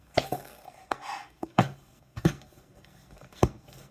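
Stainless steel mixing bowl knocking and clattering while slime is mixed in it: about six sharp knocks at uneven intervals.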